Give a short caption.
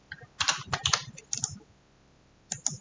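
Computer keyboard typing.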